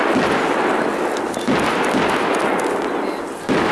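Aerial fireworks shells bursting overhead: about five sharp bangs, unevenly spaced about half a second to a second and a half apart, each trailing off in a long echoing rumble.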